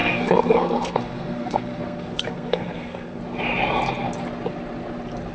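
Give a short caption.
Eating ramen noodles from a metal pan.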